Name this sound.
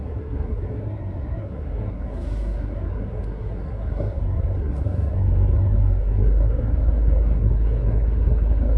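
car engine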